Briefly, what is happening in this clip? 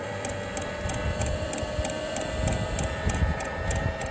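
Espar Hydronic diesel coolant heater running after lighting.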